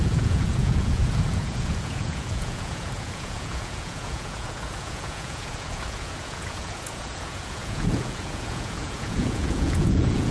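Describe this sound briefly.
Wind buffeting the microphone.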